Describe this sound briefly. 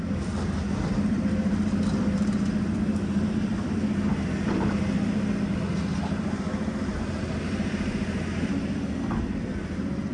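Volvo EC700 excavator's diesel engine and hydraulics, heard from inside the cab, running steadily under load as it digs and loads soil, with a few faint knocks.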